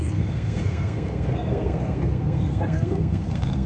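Steady low rumble of a road vehicle on the move, with a brief click near the start and faint snatches of voice around the middle.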